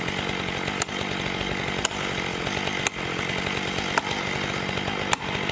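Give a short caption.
Chainsaw cutting through a large tree trunk during felling.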